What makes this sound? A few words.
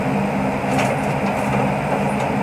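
background hum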